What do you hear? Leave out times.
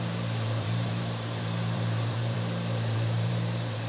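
Cessna 310's twin piston engines and propellers droning steadily in flight, heard inside the cockpit.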